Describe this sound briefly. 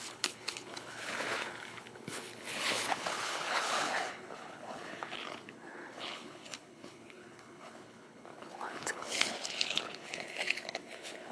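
Hands rummaging down between the tight cushions of an upholstered armchair, rustling in uneven bursts.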